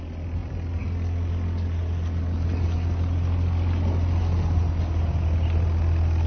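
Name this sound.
armoured car engine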